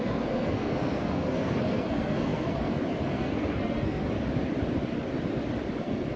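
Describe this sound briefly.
Gulf surf breaking and washing onto a sandy beach, a steady hiss of waves.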